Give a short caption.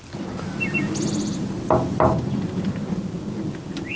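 Scattered light clicks and knocks with a few short bird chirps.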